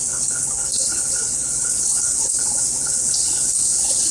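Bitso dough sticks deep-frying in a pan of hot oil: a steady sizzle with scattered sharp pops and crackles.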